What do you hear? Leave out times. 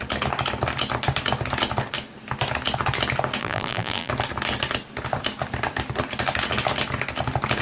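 Typing on a stock HHKB Pro 1 keyboard with Topre rubber-dome switches: a dense, steady stream of keystrokes broken by a few short pauses.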